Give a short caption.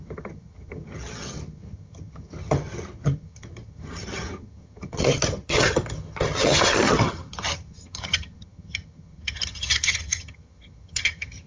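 Hands unpacking toy packaging: irregular short scrapes, rustles and small clicks.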